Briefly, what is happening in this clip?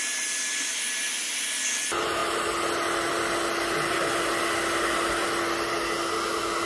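Handheld hair dryer blowing steadily while drying wet hair, a continuous rush of air with a low motor hum that comes and goes.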